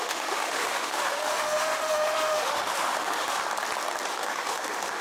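Live audience applauding, a dense, steady clapping, with one voice briefly audible over it about one and a half seconds in.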